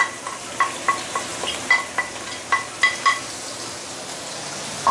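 Spatula stirring fresh herbs in hot oil in a wok: a quick run of knocks against the wok, each one ringing briefly, over a frying sizzle. About three and a half seconds in the stirring stops and the steady sizzle carries on, with one more knock near the end.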